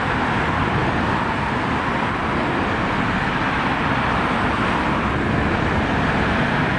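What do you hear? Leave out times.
Road traffic noise from passing cars.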